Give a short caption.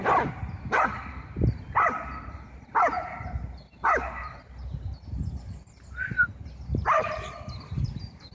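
Dogs barking while they play together.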